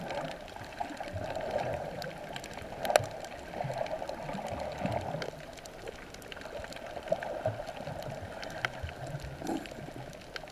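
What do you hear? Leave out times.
Water heard through a camera held underwater: a steady muffled sloshing and gurgling that swells and fades.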